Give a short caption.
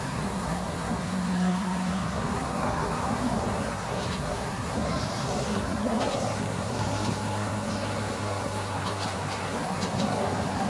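Steady low outdoor hum, like distant traffic or a running motor, with short high bird chirps scattered throughout.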